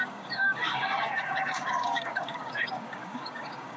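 Indistinct distant voices of rugby players calling on the field around a scrum, with one louder short call just over half a second in.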